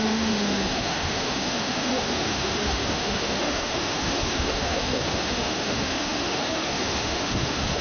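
Waterfall rushing steadily into a rocky pool, a constant hiss of falling water.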